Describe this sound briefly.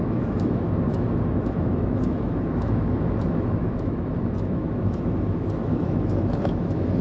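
Car interior.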